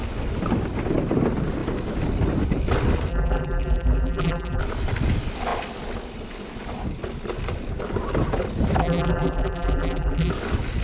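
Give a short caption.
Wind buffeting the GoPro's microphone over the steady rumble and rattle of a mountain bike rolling fast down a dirt trail.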